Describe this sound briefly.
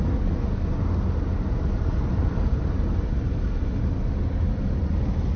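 A car driving along the road: a steady, unchanging low rumble of road and engine noise.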